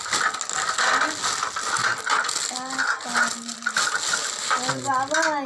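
Thin clear plastic bag crinkling and crackling as it is pulled open and a toy is drawn out of it, with a few short pitched sounds in the middle and near the end.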